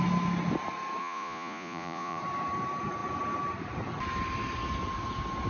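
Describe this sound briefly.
Electric scooter on the move: the motor's thin whine rises slowly in pitch as it gathers speed, over steady wind and road noise. The sound changes abruptly several times where short clips are joined.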